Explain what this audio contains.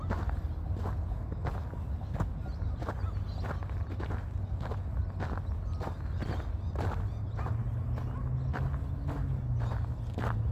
Sound effects > Human sounds and actions
footsteps cronching
Cronch Cronch Cronch! This human sure do be tramping through some dayum cronchy ground! A recording of footsteps over something crunchy, possibly gravel? I can't remember sadly. There are also lots of birds in the background.